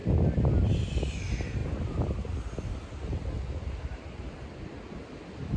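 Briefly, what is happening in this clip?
Wind buffeting the microphone.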